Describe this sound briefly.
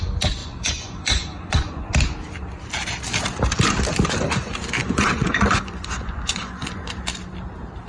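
Hammer driving steel spikes through plastic paver snap edge into the ground.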